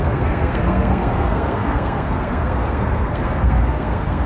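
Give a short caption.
City street traffic.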